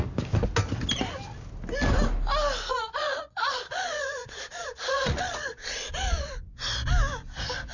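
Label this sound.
woman crying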